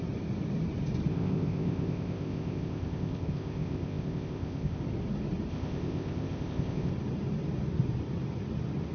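Inside a moving electric passenger train: a steady low rumble of the wheels running on the track, with a few faint knocks along the way.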